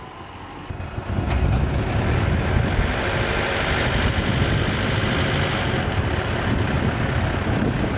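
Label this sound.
wheel loader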